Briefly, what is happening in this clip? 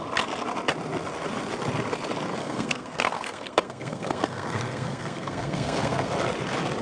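Skateboard wheels rolling over concrete and paving, a steady rough rumble, with a few sharp clacks of the board hitting the ground.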